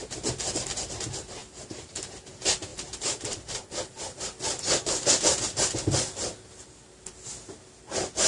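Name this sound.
paintbrush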